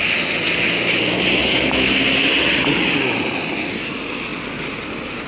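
Steady hiss of summer rain on the street, with a car driving past on the wet asphalt, its tyres swishing through the water and engine humming. The car swells to loudest about one and a half seconds in and then fades.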